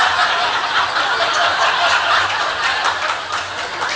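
Low murmur of an audience talking and chuckling.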